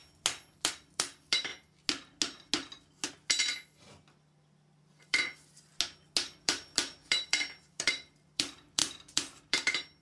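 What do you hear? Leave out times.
Blacksmith's hand hammer striking red-hot flat bar steel on an anvil while rolling it into a cone. A few scattered blows come first.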